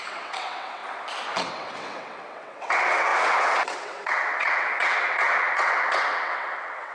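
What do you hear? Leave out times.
Celluloid table tennis ball clicking against bats and the table in a rally, each click ringing in the hall.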